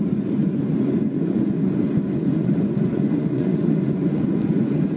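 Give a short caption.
Cabin noise of a Boeing 737-800 on its takeoff roll, heard from a seat over the wing.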